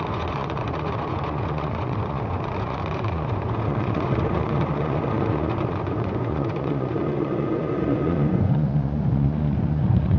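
Rocket engine roar from a SpaceX Super Heavy booster firing its engines as it descends to be caught, heard from the footage played in the hall. About eight and a half seconds in, the roar turns deeper and louder.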